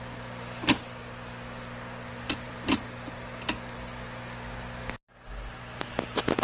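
Sharp metallic clicks from a 2003 Suzuki Ignis manual gearbox's gear selector shaft and lever being worked by hand. There are four spaced clicks, then a brief cutout, then a quicker run of clicks near the end, over a steady low hum.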